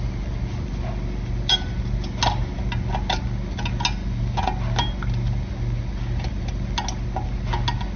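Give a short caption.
Scattered small metallic clicks and ticks of a tiny screw and fingertips against an aluminium intake manifold as a butterfly valve screw is worked toward its threaded hole.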